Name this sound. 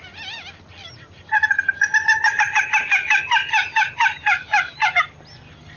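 bird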